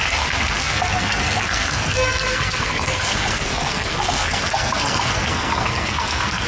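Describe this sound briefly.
Water trickling steadily into the shallow, rock-ringed pool of a Lourdes grotto replica.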